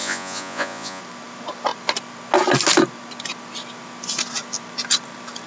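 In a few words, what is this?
plastic wrap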